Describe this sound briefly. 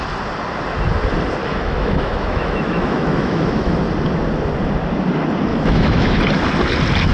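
Wind buffeting the microphone of a sea kayak's deck camera over the wash and slosh of ocean swell around the hull.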